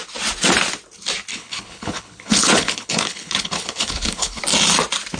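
Printed paper wrapper being cut with a small knife and torn away from the top of a cardboard firework cake: a string of irregular rips and crinkles.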